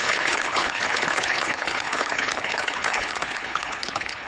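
Stadium crowd applauding: a dense spread of clapping that thins and fades away near the end.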